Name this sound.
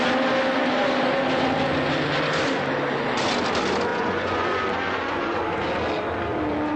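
race car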